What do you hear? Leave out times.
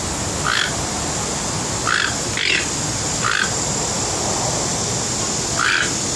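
Toco toucan calling.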